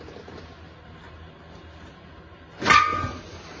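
A hot-glue pulling tab pops off a 1982 Honda ATC 185S metal fuel tank during paintless dent repair: one sharp snap about three seconds in, and the tank's sheet metal rings briefly after it. This is the dent being pulled.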